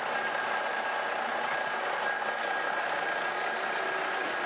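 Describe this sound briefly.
A 1985 White front-loader garbage truck's diesel engine runs steadily under load with a constant high whine while its hydraulic forks lift and empty a dumpster, with a few sharp metallic clanks.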